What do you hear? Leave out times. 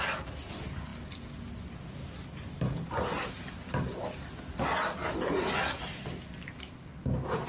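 A cooking spoon stirring thick tomato stew in a frying pan, with irregular scrapes and knocks against the pan, over the faint sizzle of the stew frying.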